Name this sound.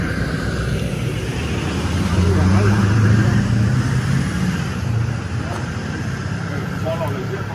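vehicle engine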